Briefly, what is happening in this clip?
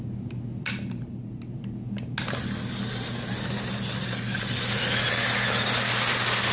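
Toy electric train running on plastic track.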